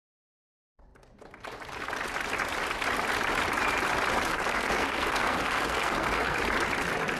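Audience applause: many hands clapping, rising from silence about a second in, staying full for several seconds and fading away near the end.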